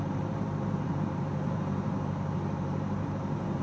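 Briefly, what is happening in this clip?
Cessna 172S's four-cylinder Lycoming engine and propeller droning steadily, heard inside the cabin on final approach.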